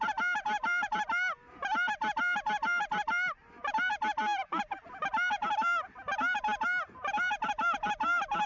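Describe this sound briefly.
A big flock of small geese (lesser Canada geese, cackling geese and snow geese) calling overhead.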